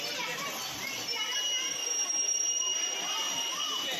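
Bumper car ride: riders' voices and shouts, with a steady high-pitched whine that starts about a second in and holds for about two and a half seconds.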